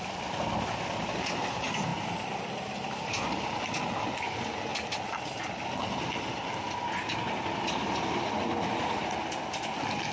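A Hino 700 tractor truck's diesel engine running as the rig with its container trailer is manoeuvred, with scattered sharp clicks and knocks throughout.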